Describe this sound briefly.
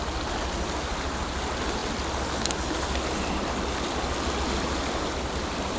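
Chalk-stream river water rushing steadily in a continuous wash of noise.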